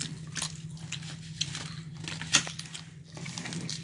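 Close-up eating sounds: biting and chewing, with a scatter of short crisp crunches and crackles, over a steady low hum.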